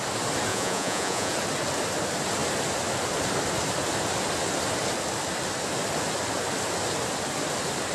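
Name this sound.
rain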